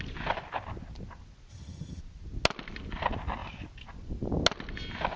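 Three single shots from a semi-automatic handgun, each a sharp crack, fired slowly about two seconds apart.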